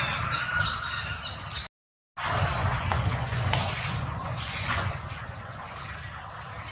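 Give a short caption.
Outdoor ambience of insects buzzing with a steady high tone over a low rumble.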